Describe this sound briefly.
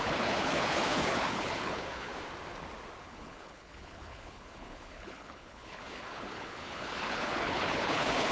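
Low surf breaking and washing up a sand beach, a hissing rush that swells and falls away in a slow rhythm.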